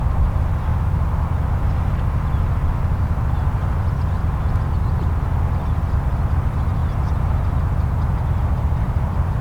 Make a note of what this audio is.
Soundscapes > Nature
Boardwalk leading down to secluded public beach, early morning, seagulls, birds, wind, distant traffic